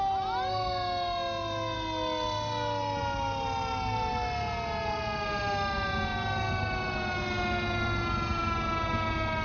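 Fire truck sirens wailing and slowly falling in pitch throughout, with a brief rising wail about half a second in and another starting near the end. Truck engines rumble underneath.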